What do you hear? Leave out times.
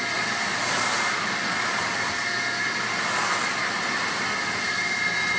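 A 1956 Electrolux Automatic E canister vacuum cleaner running steadily with a constant high whine as its floor nozzle picks up scattered white bits from a rug.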